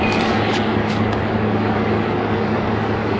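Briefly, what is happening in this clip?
Hydraulic passenger elevator riding, its machinery giving a steady low hum.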